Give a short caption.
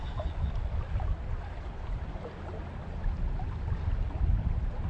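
River current running over rocks and around the wader, with wind rumbling on the microphone and a few small sharp clicks or splashes.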